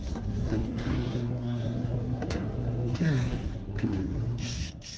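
Knocks and handling clatter of a gypsum-board strip against a steel door frame. Then, about four and a half seconds in, a Hilti cordless impact driver runs with a high whine, driving a screw through the frame's clip into a steel stud, with a brief let-off of the trigger.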